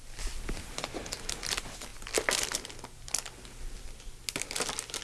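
Clear plastic storage envelopes holding scrapbook paper packs crinkling and rustling as they are handled and moved, in several short, irregular rustles with light clicks.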